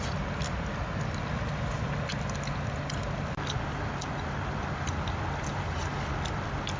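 A person chewing and eating from a spoon: scattered soft mouth clicks and smacks over a steady low background rumble, with a momentary dropout about three and a half seconds in.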